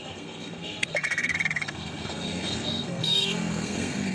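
Busy street-market background noise with a low murmur, and a short, rapid rattling trill about a second in that lasts under a second.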